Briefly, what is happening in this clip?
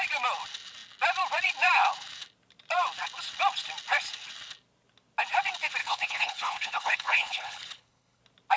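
Bandai Legacy Saba talking saber's built-in speaker playing its recorded Saba voice phrases one after another, with short pauses between them. The voice sounds thin, with no bass. The lines are re-recorded by the show's original voice actor.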